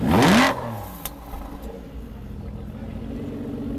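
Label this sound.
car engine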